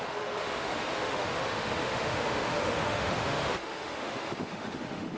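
Breaking ocean surf with wind buffeting the microphone: a steady rushing noise that drops suddenly in level about four seconds in.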